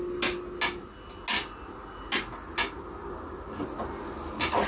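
Sharp wooden clicks and taps from hands handling the underside of a bamboo folding laptop table: about six separate, uneven clicks, the loudest about one and a half seconds in.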